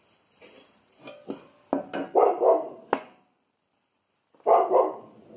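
A dog barking, a run of several barks then another burst about two seconds later, with a few light knocks of the steel blade on the bench.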